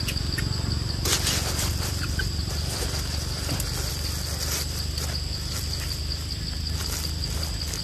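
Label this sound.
insects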